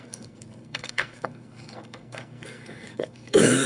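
Light clicks and rustles of paper sticker sheets being handled and tapped on a wooden tabletop, then a loud cough near the end.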